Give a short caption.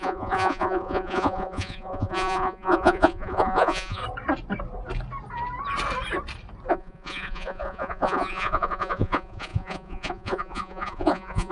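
A flock of Rhode Island Red chickens clucking and calling over and over while feeding, with many short sharp ticks from pecking among the calls.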